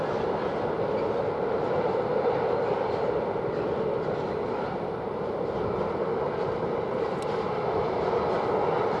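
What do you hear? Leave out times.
Container freight train passing.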